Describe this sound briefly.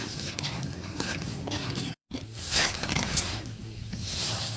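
A steady low motor hum.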